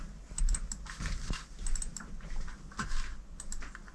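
Irregular light clicks and taps, a few a second, with one sharper knock about one and a half seconds in.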